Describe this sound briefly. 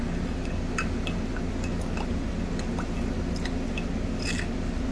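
Steady low hum with a scattering of light clicks and taps.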